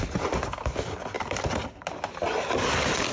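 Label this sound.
packaging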